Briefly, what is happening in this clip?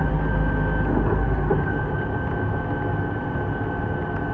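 Inside a moving city bus: the steady drone of the bus's engine and road noise, with a held whining tone.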